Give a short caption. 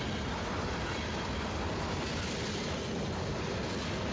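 Freight train of steel ore hopper cars rolling past close by: a steady rumble and clatter of wheels on the rails.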